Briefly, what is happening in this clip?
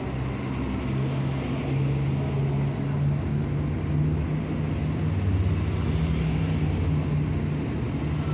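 Siemens Desiro Classic (class 642) diesel multiple unit pulling out.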